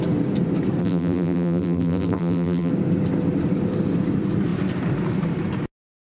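A car driving slowly, with steady engine and road noise heard from inside the cabin and a few small clicks and rattles. It cuts off suddenly near the end.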